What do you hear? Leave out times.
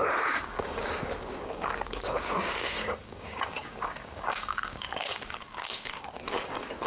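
Close-miked eating sounds: spicy instant noodles slurped in several long rushes of air, with wet chewing and small mouth clicks in between.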